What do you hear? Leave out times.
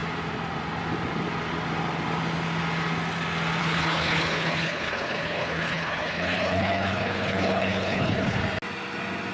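Farm tractor engine running steadily under load as it pulls a trailer loaded with rice sacks across a harvested paddy field.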